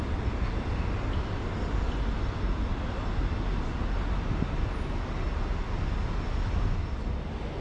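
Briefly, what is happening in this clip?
Outdoor road-traffic noise.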